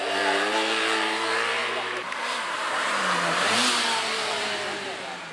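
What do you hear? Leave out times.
Small racing-car engines revved hard through a slalom of cones, the pitch climbing and dropping again and again with throttle and gear changes. There are two loud runs with a quieter lull between them.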